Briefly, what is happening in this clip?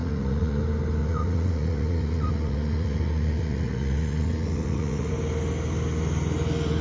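Bobcat compact track loader's diesel engine running steadily as the machine drives over the dirt.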